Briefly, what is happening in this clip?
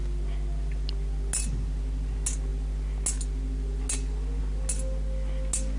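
Thurible being swung as the altar is incensed.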